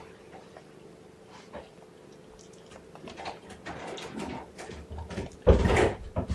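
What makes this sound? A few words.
knocks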